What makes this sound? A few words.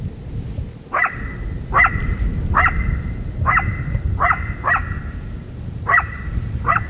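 coyote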